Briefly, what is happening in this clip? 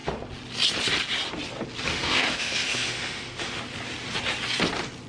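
Cardboard packaging being handled.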